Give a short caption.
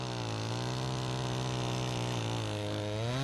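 Small gas top-handle chainsaw running, its engine revving up and down again and again.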